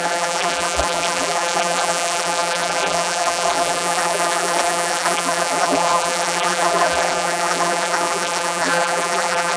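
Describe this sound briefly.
Vacuum cleaner running steadily: a constant rush of air with a steady whine through it and a few brief faint clicks.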